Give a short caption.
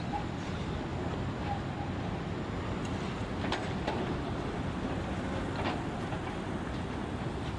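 Tram passing slowly through a junction: a steady low rumble from its steel wheels on the rails, with several sharp clicks as they run over rail joints and points. Car traffic runs along underneath.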